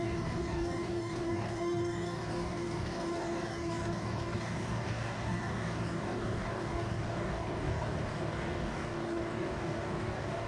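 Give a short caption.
Heavy farm machinery working in a maize harvest: a loud, steady engine drone with a constant whine on top.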